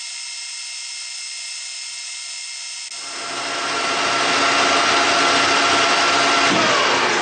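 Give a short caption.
1982 Colchester 1800 lathe running, a steady whine of several tones over a hiss, while a long 1.9 mm drill bores a tellurium copper bar.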